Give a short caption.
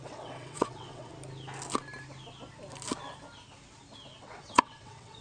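A cleaver chopping and cutting on a wooden chopping board, a string of sharp knocks at irregular intervals, with chickens clucking in the background.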